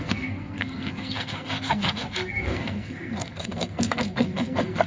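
Kitchen knife scraping the scales off a small whole fish on a stainless steel plate: short rasping strokes that come quicker and closer together about three seconds in.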